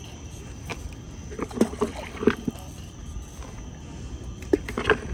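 A hand scooping wet shrimp bait paste out of a plastic bucket and tossing it into the water: scattered short squelches, knocks and light splashes at irregular intervals.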